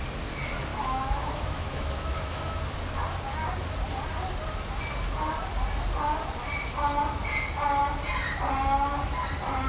Stari Grad, rain falling on a fish-pond - P.Hektorovic's villa
echo of voices, rain, an ass; a fish-pond surrounded by arcades in the garden of the loveliest villa on the island, 16th century
Croatia, 28 August 1996